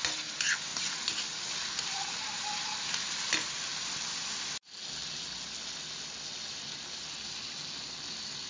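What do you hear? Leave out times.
Oil sizzling in a pan as tomatoes, onions and garlic sauté, with a spatula stirring and clicking against the pan. The sizzle stops and starts abruptly several times.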